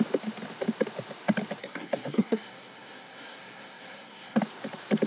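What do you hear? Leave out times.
Computer keyboard being typed on: quick runs of key clicks.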